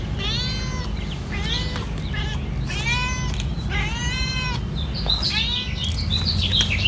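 Two-week-old kittens mewing, high-pitched calls repeated about once a second, with faster, higher squeaks in the last couple of seconds.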